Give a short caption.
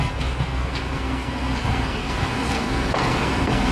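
Diesel railcar train approaching along the track, its steady low engine hum growing louder as it nears.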